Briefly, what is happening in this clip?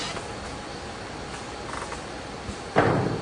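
Hushed snooker-arena room tone with a few faint ticks.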